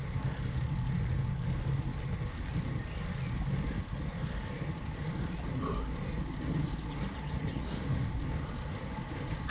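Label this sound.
wind noise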